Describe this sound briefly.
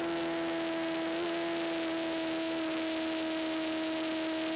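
A 2007 Honda CBR600RR's inline-four engine running at high revs under race throttle.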